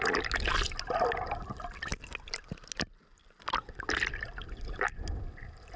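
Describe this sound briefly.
Small ocean waves lapping and slapping against a waterproof camera held at the water's surface, as irregular sharp splashy clicks.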